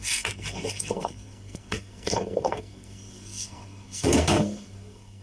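Kitchen handling noises: a few irregular knocks and clatters of ingredients and utensils being moved about, the loudest a heavier thump about four seconds in. A steady low electrical hum runs underneath.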